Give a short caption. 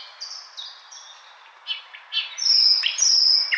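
Nightingale singing: a run of varied phrases of rapid repeated notes, trills and whistles, separated by short pauses.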